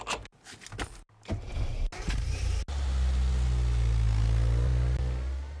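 A car door handle and door click and knock. Then a classic Mini's engine starts and runs loud and steady, revving as the car pulls away, and the sound cuts off suddenly near the end.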